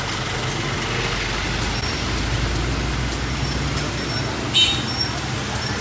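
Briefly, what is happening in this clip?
Steady street traffic noise, engines running continuously with a low rumble.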